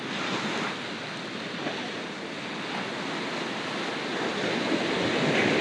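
Ocean surf washing onto a beach. A wave surges about half a second in, and the wash grows steadily louder toward the end.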